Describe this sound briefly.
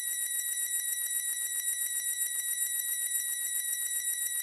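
A boy's high-pitched squeal held as one unbroken steady tone, never changing in pitch or loudness.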